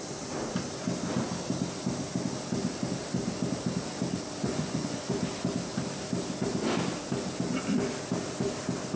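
Hands rubbing and raking damp buckwheat flour against the inside of a lacquered soba kneading bowl in quick, even strokes, about three or four a second, starting about half a second in. It is the first mixing of water into the flour, as the dry flour turns to crumbs, with a couple of sharper scrapes near the end.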